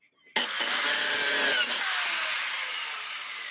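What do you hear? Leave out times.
Corded circular saw cutting through a short piece of wood, starting loud all at once.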